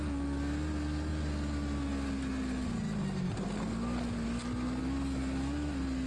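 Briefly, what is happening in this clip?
Snowmobile engine running hard.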